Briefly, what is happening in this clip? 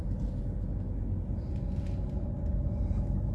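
Engine and road rumble heard from inside a car's cabin while driving slowly, with a faint tone that drifts gently up and down with the engine speed.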